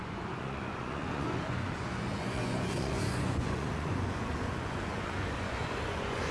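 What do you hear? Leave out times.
City street traffic: cars passing close by.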